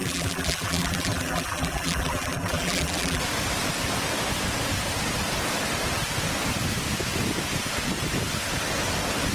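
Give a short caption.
Steady rush of falling water.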